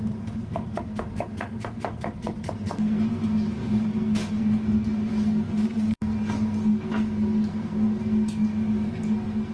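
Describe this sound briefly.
Kitchen knife chopping on a plastic cutting board.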